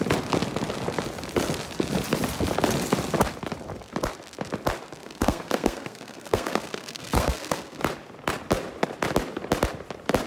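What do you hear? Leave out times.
Evolution Fireworks Dragon Box 3, a 100-shot compound firework cake, firing.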